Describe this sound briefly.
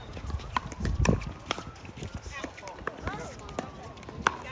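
Pickleball paddles hitting a plastic ball: many sharp, irregular pops from this and the neighbouring courts, over players' voices.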